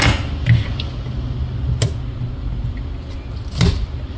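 A few sharp, light clicks and taps, about four in all and the loudest about three and a half seconds in, from the plastic dock case and a small metal hand tool being handled on a silicone work mat.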